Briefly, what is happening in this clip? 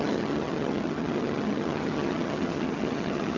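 R142A New York City subway train pulling out of the station and running away along the platform at a steady loud level.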